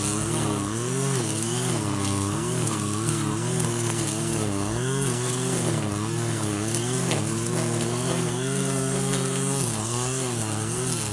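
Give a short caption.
KAAZ URP260AL-TB26 brush cutter's 25cc engine running at high revs while cutting grass.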